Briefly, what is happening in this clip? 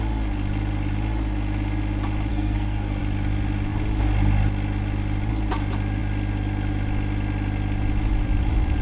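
John Deere 1025R compact tractor's three-cylinder diesel engine running steadily.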